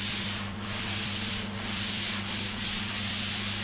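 Cloth duster wiped back and forth across a chalkboard, erasing chalk writing: a run of repeated rubbing strokes.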